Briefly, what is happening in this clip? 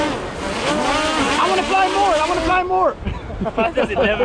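Wind on the microphone and breaking ocean surf, with people's voices talking over it.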